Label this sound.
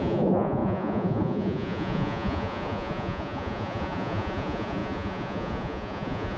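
waterfall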